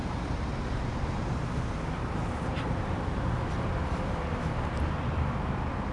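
Steady outdoor background noise with a low rumble, like distant road traffic, with a faint hum through the middle.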